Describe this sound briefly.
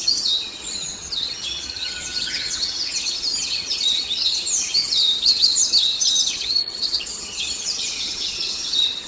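A dense chorus of many small birds chirping, with quick overlapping downward-sweeping calls throughout, over a steady outdoor hiss.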